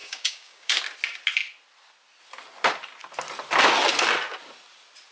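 Cosmetic containers being handled while rummaging through a drawer: a string of small clicks and knocks, with a louder rustling scrape lasting about a second, about three and a half seconds in.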